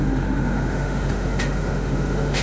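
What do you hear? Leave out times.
Steady hum and hiss of a commercial gas char grill cooking beef burger patties.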